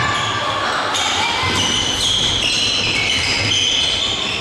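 Players' shoes squeaking on the sports floor during floorball play: high squeals that hold a pitch briefly, then jump to another, several overlapping.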